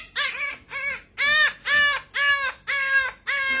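Small puppy screaming while being combed: seven high, arched cries, about two a second. It is a dramatic protest at light grooming.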